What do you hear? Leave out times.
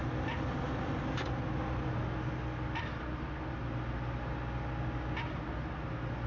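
Putzmeister trailer concrete pump running steadily while pumping.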